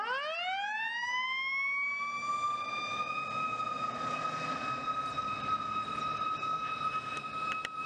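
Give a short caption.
Fire engine's Q siren, pinned.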